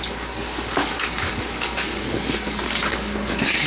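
A Chihuahua rummaging among paper and plastic: faint rustling and scraping with scattered light clicks and taps, two sharper ones about a second in.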